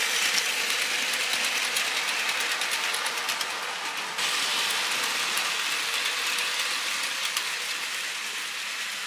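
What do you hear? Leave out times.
Plarail battery-powered toy Shinkansen trains running on plastic track: a continuous high-pitched whir of the small motor and plastic gearbox with wheel clatter. It swells louder and fades again several times as the trains pass by.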